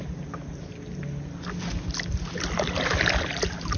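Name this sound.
paddling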